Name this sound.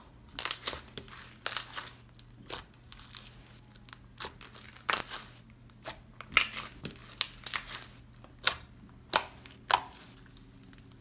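slime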